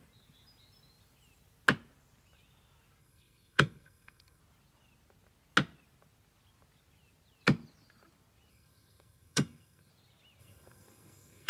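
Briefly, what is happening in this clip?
Axe chopping into wood.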